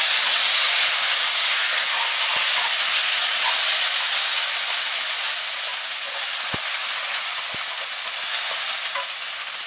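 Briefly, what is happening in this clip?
Glass noodles, chicken and vegetables sizzling in a hot oiled wok while being tossed and stirred, with a steady frying hiss and small clicks of the utensil against the pan.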